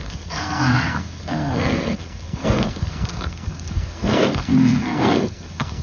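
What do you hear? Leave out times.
A humped bull gives a series of low grunting calls while it kneels and digs its horns into the soil.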